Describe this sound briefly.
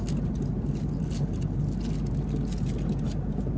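Steady low drone of an airliner cabin in flight.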